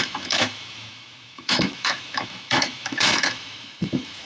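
A handful of sharp metallic clicks and clacks, spread irregularly over a few seconds, as small metal stamping-platform bar magnets knock together while being picked up.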